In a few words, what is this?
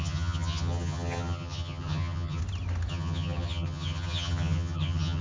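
duckling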